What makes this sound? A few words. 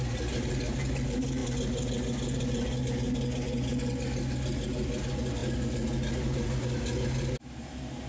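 V8 engine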